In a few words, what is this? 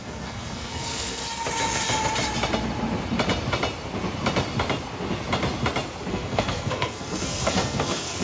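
freight train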